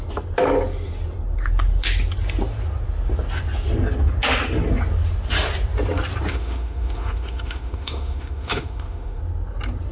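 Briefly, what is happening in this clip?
Scattered clicks, taps and short scrapes of tools and small plastic parts being handled while a Bluetooth speaker is taken apart, with a few sharper clicks standing out. A low steady hum runs underneath.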